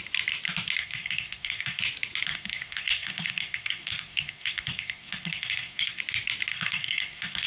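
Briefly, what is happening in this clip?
Typing on a Monsgeek M1 keyboard with BerserKeys Wolf Warrior linear switches (full POM, factory hand-lubed, no switch foam).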